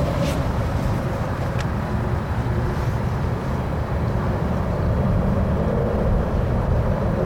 London Borough of Newham, UK - on Pudding Mill Lane train station